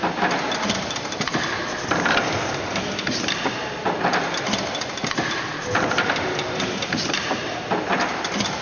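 Stationary steam pumping engine running slowly, its motion and ratchet-driven mechanical lubricator clattering and clicking in a steady repeating rhythm, with a louder clatter about every two seconds.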